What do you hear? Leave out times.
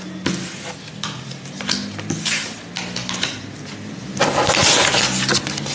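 Baralho cigano cards being turned over and laid out on a tabletop: scattered light taps and slides of card on card.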